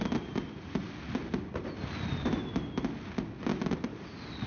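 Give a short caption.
Fireworks display at full intensity: a dense, unbroken run of shell bursts, bangs and crackles.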